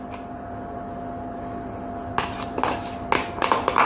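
A spoon clicking and scraping against a plastic tub as sliced bacon is scooped out: quiet for about two seconds, then a run of short, sharp clicks. A faint steady hum lies underneath.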